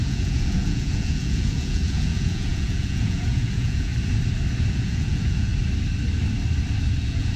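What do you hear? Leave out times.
Steady machinery din inside a Liberty ship's engine room while underway: the triple-expansion steam engine and its auxiliary pumps running together, with a strong low rumble under an even clatter and hiss.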